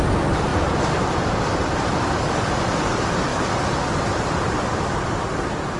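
A steady rushing noise, like wind or surf, with no tune or beat in it, slowly fading out toward the end as the track ends.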